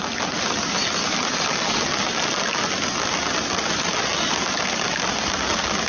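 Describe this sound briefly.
Steady, even hiss of water: a swollen monsoon river rushing past close by, with no break.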